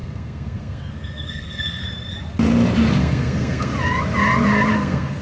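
Diesel pickup truck suddenly revving hard, with its tires squealing and spinning on the track about two seconds after the engine opens up, as in a burnout at the start line.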